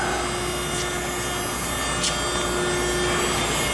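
Steady hum of an Okamoto ACC-16.32DX surface grinder's hydraulic unit running, its oil already circulating, with a couple of faint ticks.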